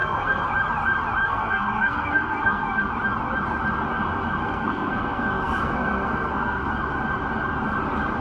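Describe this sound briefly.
Emergency-vehicle sirens sounding in a fast, repeating up-and-down yelp over street traffic.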